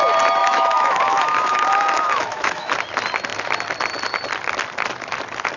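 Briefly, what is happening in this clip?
Audience applauding and cheering.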